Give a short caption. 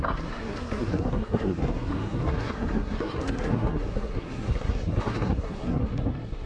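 Wind buffeting the action camera's microphone during a fast mountain bike descent, mixed with knobby tyres rolling over dirt and the bike knocking and rattling over bumps.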